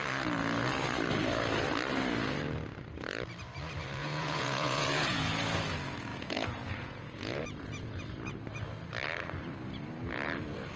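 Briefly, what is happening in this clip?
Motocross bike engines revving hard and passing by, their pitch rising and falling as the throttle opens and closes, the sound swelling and fading as riders come and go. A few brief sharp cracks cut through the engine noise.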